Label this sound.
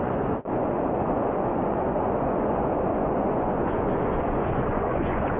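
fish splashing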